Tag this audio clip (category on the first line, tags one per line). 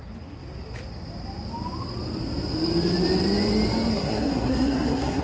Soundscapes > Urban
streetcar
transport
tram